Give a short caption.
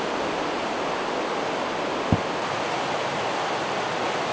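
Ashuelot River running shallow over rocks: a steady rush of water.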